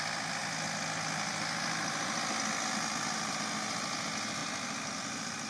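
Farm tractor's diesel engine running steadily as the tractor drives across the field with its broadcast spreader sowing seed. The hum eases slightly toward the end as the tractor moves off.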